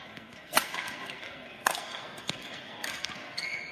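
Badminton rackets striking the shuttlecock in a rally: sharp smacks roughly a second apart, with a short shoe squeak on the court floor near the end.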